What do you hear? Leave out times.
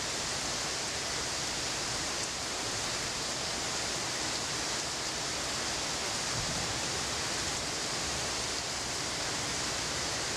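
Heavy rain falling steadily at night: a loud, even downpour hiss with no breaks.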